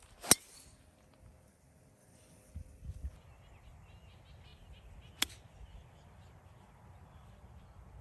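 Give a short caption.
Golf club strikes on the ball.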